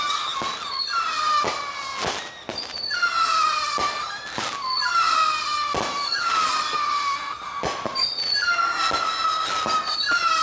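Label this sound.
firework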